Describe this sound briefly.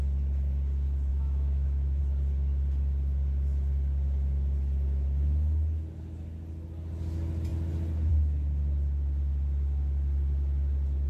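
Interior of an Irish Rail 2800 Class diesel railcar on the move: a running rumble with light rattles and clicks.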